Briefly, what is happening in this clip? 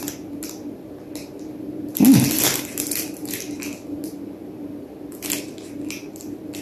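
Small plastic remote control for LED string lights being handled.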